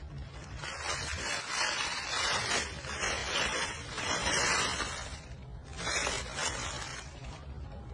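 Dry leaf litter rustling and crackling in irregular bursts as a macaque rummages through it with its hands.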